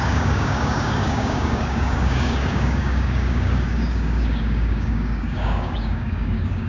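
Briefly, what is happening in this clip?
Outdoor ambience: a steady low rumble with faint scattered bird chirps.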